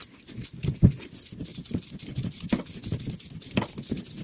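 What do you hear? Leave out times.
Scattered metallic knocks.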